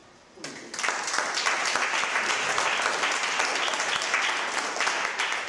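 Audience applauding, starting about a second in and tailing off near the end.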